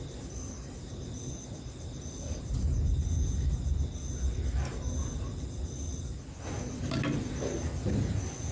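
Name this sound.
cricket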